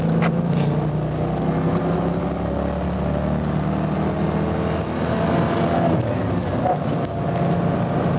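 Patrol car's engine running hard at highway speed with tyre and road noise, heard from inside the car during a pursuit; a steady drone with small rises and falls in pitch.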